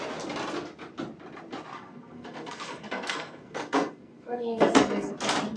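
Low voices talking, with rustles and clicks of medical supplies being handled at a crash cart. One sharp click comes about four and a half seconds in.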